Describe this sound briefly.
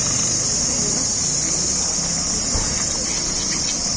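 Steady, high-pitched buzzing of an insect chorus, with a faint murmur of a crowd's voices underneath.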